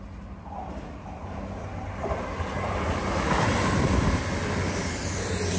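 A Class 220/221 Voyager diesel-electric train passing at speed: a steady low engine hum under a rush of wheel and air noise that builds to a peak about three and a half seconds in, then starts to fade.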